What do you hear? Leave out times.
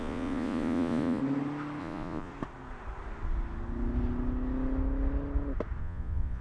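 Modified car engine accelerating hard.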